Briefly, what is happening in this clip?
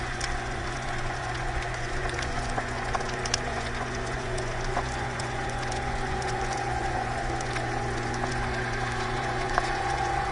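Underwater ambience: a dense, steady crackle of small clicks.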